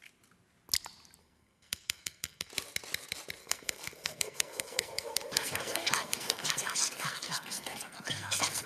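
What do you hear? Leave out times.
Fork beating eggs in a well of flour. A few scattered taps and knocks come first.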